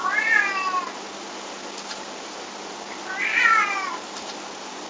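A domestic cat meowing twice, about three seconds apart. Each meow lasts about a second and rises and then falls in pitch.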